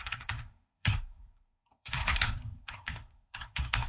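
Rapid typing on a computer keyboard, fast runs of keystroke clicks in bursts, with a pause of about a second partway through.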